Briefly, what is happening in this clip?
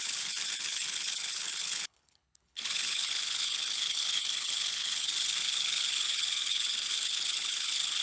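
Homemade PVC engine-and-gearbox model running under electric power: a steady high whir of its small motor and plastic gears as the wheel spins.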